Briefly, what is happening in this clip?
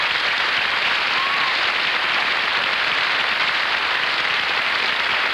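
A studio audience applauding steadily, with a faint whistle or two in the crowd.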